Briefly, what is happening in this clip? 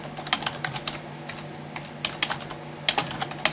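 Typing on a computer keyboard: irregular runs of key clicks.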